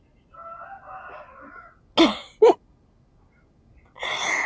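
A woman crying: two short, sharp catches of breath about two seconds in, then a long sniffle near the end as she wipes her eyes with a tissue. Before that, a rooster crows faintly.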